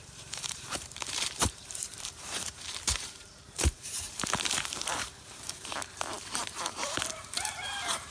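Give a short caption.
Metal digging tool striking and chopping into loose forest soil around a bamboo shoot: about five sharp, irregular strikes, with scraping and crumbling of earth and leaf litter between them.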